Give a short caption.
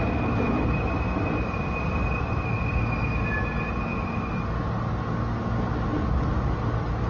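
Meitetsu electric train running on its line, heard from inside its cab: a steady rumble of wheels on rail and running gear, with thin high squeals of the wheels coming and going.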